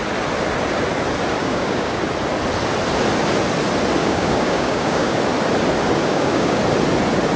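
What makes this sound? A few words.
surf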